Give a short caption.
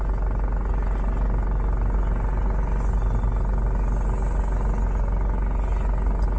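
Steady low rumble of a vehicle's engine idling while stopped, heard from inside the cab, with faint passing traffic outside.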